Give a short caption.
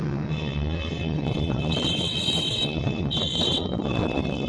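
Cars and motorcycles driving slowly past in a procession, engines running, with high-pitched horns honking on and off.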